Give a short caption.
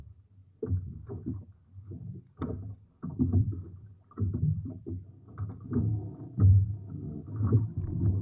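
Gusty wind buffeting the microphone in uneven low rumbling bursts, with brief lulls between gusts, over water sloshing against a small boat.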